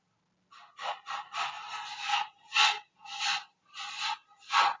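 Marker pen writing on a whiteboard: a string of about seven short, faint squeaky strokes as a word is written out.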